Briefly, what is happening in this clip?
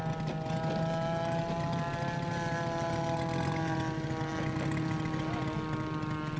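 Moki radial engine of a large-scale RC F4U Corsair idling as the model taxis, a steady low run that sags slightly in pitch.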